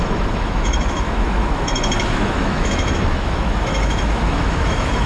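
Pedestrian crossing's audible signal beeping about once a second, with steady traffic rumble underneath.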